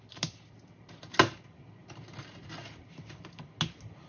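Felt-tip marker colouring in letters on a paper sheet: faint scratching strokes with three sharp clicks, the loudest about one and a half seconds in.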